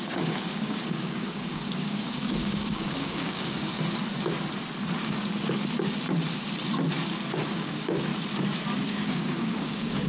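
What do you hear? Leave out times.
Ground meat and onions sizzling steadily in a frying pan, with irregular scrapes and taps as a spatula stirs them.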